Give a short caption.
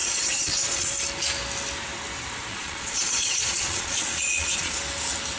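Automatic transmission fluid spattering and dripping as it runs off a car gearbox's exposed valve body into a drain tray.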